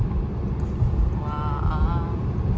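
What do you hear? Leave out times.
Steady low road rumble of a car driving at speed, heard from inside the cabin: tyre and engine noise.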